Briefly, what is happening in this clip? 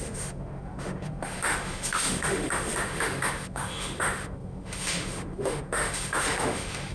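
Table tennis rally: the ball clicking back and forth off the paddles and the table in a quick, uneven series of sharp clicks.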